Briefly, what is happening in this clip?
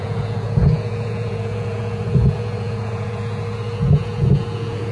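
Bissell Helix vacuum cleaner running steadily with its hose wand over carpet, a constant motor hum.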